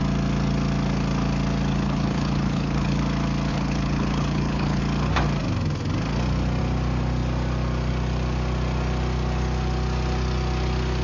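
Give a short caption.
An engine running steadily at a constant speed.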